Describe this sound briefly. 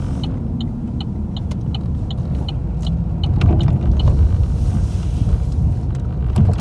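Car cabin road noise while driving: a steady low rumble of engine and tyres on pavement.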